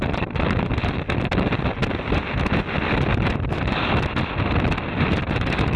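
Wind buffeting the microphone: a loud, low rush of noise that rises and falls in uneven gusts.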